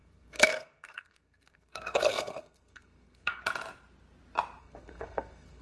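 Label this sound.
ice cubes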